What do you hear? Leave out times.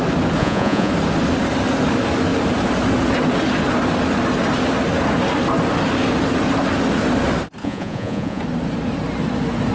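Kobelco SK130 hydraulic excavator working close up: its diesel engine runs steadily under load with hydraulic noise as the bucket scoops mud and water.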